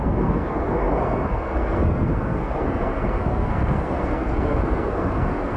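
Fokker 70 jet's two rear-mounted Rolls-Royce Tay turbofans at take-off power, a steady low rumble with a faint high whine above it, heard from behind as the airliner rolls and lifts off.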